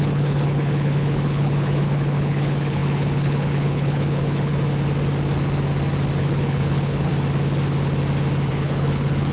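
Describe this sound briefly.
Cab interior of a turbocharged Diamond T rat-rod truck cruising at steady highway speed: the engine drones at one constant pitch, under a steady rush of road and wind noise.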